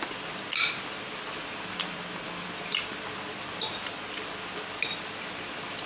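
Stainless steel spoon and fork clinking against a ceramic plate while scooping up rice and fish: about six separate clinks a second or so apart, the loudest about half a second in.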